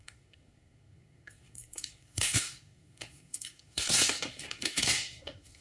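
Handling noise from a TP-Link Archer TX20U USB Wi-Fi dongle: sharp plastic clicks and crinkly crackling as its cap is worked and its clear protective film is peeled off. There are several snaps, the loudest about four seconds in and again near the end.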